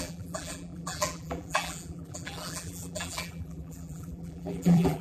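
Forks and plates clinking and scraping as people eat, a scatter of short, light clicks, with one louder bump about five seconds in.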